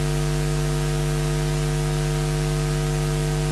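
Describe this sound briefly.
Steady electrical mains hum with many evenly spaced overtones and a layer of hiss, from the audio feed while the microphone is switched off.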